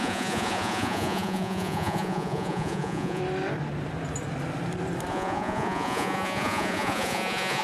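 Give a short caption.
A pack of Legends race cars running at racing speed, their small four-cylinder Yamaha motorcycle engines revving high. Several engines overlap, their pitch rising and falling as the cars lift for the turns and accelerate out.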